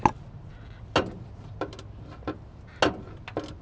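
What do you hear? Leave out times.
Hand ratchet clicking in short runs and tools clinking against metal while bolts are worked loose under the car.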